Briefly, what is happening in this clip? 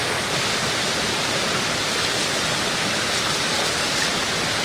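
Steady rushing sound of water.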